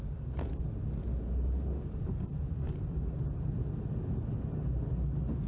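Steady low rumble of a car's engine and tyres heard inside the cabin while driving, with a few scattered faint ticks.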